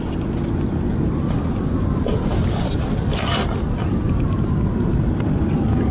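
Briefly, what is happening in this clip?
Steady low rumble of wind and rain on a body-worn microphone.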